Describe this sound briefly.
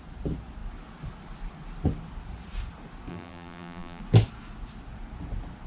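Casino chips and dice handled on a felt craps table.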